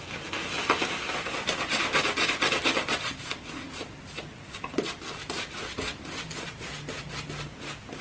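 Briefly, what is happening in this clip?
Shaving brush swirling lather on a face.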